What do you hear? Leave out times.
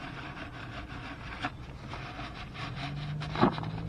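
Dry paper towel rubbing and wiping over the bare metal gasket surface of a GY6 scooter engine's crankcase, with small scrapes and taps.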